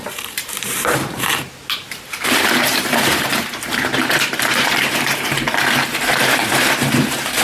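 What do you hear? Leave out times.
Packing paper and wrappings rustled and crumpled by hand while digging through a parcel.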